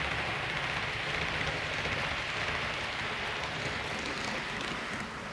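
Hornby OO gauge Class 390 Pendolino model train running on its track: a steady hissing whirr of the motor and wheels on the rails, dropping in level a little after four and a half seconds in.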